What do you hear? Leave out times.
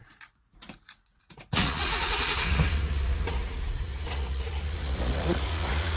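Datsun L28 fuel-injected straight-six starting from cold.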